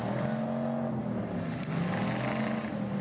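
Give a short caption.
Demolition derby cars' engines revving up and down repeatedly as the cars push against each other, with several engines running at once.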